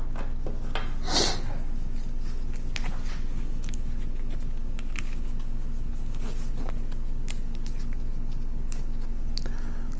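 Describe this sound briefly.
Scattered light clicks and clinks of a Seiko SARB035's stainless steel link bracelet being handled.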